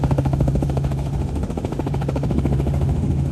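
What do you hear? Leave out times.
Helicopter running nearby.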